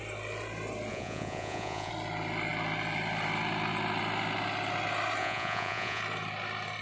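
VST Viraaj tractor's diesel engine working steadily as it pulls a cultivator through dry soil, growing louder as it passes close by and fading again near the end.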